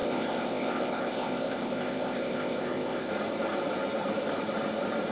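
Recorded diesel railcar engine sound idling steadily from a KATO Sound Box model-railway sound unit, heard through its small speaker as an even hum with a light hiss.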